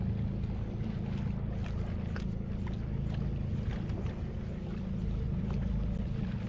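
A boat's engine running steadily, a low hum, with scattered faint clicks over it.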